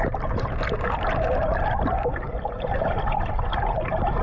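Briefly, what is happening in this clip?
Muffled water noise from a camera held underwater, with a deep rumble.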